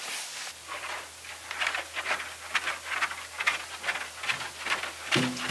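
Microfiber towel wiping over the painted aluminium skin of a light aircraft, a faint rubbing in quick strokes of about two or three a second. Near the end there is one short, louder pitched squeak.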